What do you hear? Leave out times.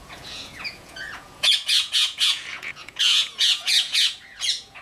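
A flock of parrots squawking.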